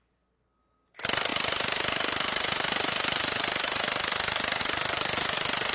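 Milwaukee M18 FUEL 2868 1-inch D-handle cordless impact wrench hammering steadily at full power on a bolt on a torque dyno. It starts about a second in and runs for about five seconds.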